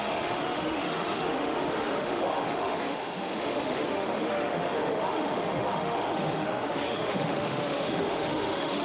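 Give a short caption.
Toronto subway train running along the station platform, a loud steady rumble and rattle of wheels on rail.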